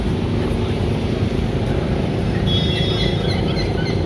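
Steady low rumble of city traffic outdoors, with a run of short, high bird calls starting about two and a half seconds in.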